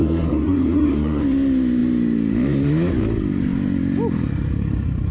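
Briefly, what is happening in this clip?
2019 Husqvarna FC350 four-stroke single-cylinder dirt bike engine under way, revving up and down as the throttle is closed and opened. The pitch falls and climbs back several times over the stretch.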